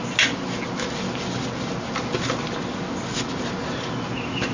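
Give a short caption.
Gloved hands working grease around the inside of the steel barrel of a Coats 5030A tire machine's rim clamp air cylinder.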